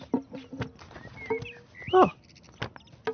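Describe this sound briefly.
A man's short wordless vocal noises, brief mumbles and a rising 'hm?', between scattered quick clicks and taps.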